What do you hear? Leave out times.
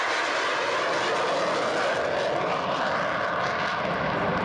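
F-16 Fighting Falcon jet passing low and climbing away.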